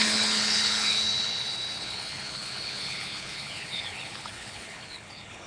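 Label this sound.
model airplane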